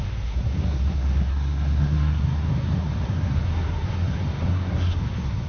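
Truck's engine running steadily while driving, heard from inside the cab as a low, even drone with road noise.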